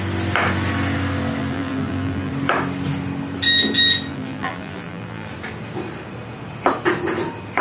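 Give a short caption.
Kitchen knife chopping carrots on a plastic cutting board: irregular sharp knocks, some singly and some in quick runs of several strokes, over a steady low hum.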